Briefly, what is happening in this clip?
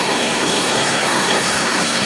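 UH-60 Black Hawk helicopter running on the ground with its rotor turning: a steady, loud rush of rotor and twin turboshaft engine noise with a thin high turbine whine over it.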